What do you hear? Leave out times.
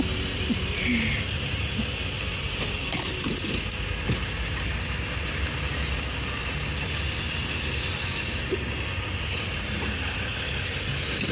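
Steady low motor-vehicle drone with a steady high hiss above it, broken by scattered knocks and rattles as gear is loaded onto a wire folding cart.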